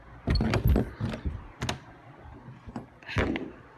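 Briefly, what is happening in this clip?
Handling noise.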